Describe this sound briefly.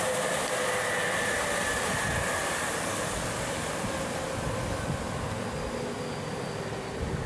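Tokyu 5000 series electric commuter train running past.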